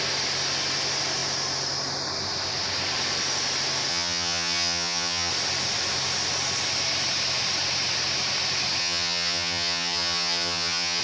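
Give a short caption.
Homemade band sawmill ripping a mahogany log, blade running through the wood with a loud, steady hiss over the low, even drone of its drive.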